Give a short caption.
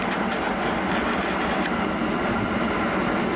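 New York City subway train pulling into the station close by, its wheels clacking over the rail joints under a steady rumble.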